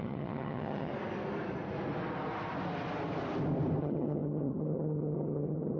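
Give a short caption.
Formation of military jets flying overhead.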